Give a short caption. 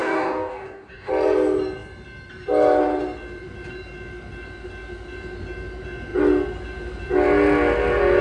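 A Nathan K5LA five-chime horn on an Amtrak cab car sounds in several blasts.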